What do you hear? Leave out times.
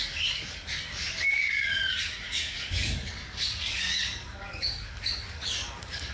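Newborn hamster pups squeaking: many short, high-pitched squeaks and chirps, some falling in pitch, over rustling and crackling of seed husks in the nest.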